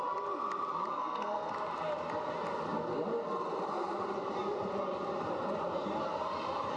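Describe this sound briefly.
Crowd noise in a large sports hall: many spectators' voices talking and calling out at once, with roller skates rolling and knocking on the wooden floor.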